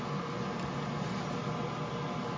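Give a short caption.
Steady mechanical hum and hiss with a thin constant whine above it, and a few faint brief hisses.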